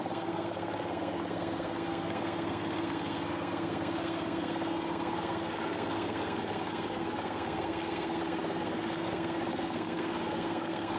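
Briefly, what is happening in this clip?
Old 8 hp diesel engine running steadily while it drives a rice mill.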